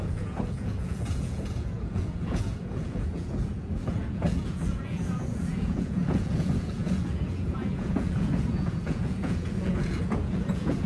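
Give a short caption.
Passenger train car riding along the track.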